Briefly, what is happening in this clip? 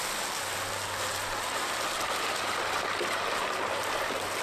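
Three RC trucks' tyres rolling through a thick layer of dry fallen leaves: a steady crackling rustle that runs on without a break.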